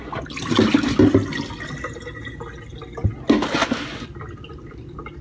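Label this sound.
water splashing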